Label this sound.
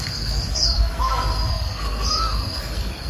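bird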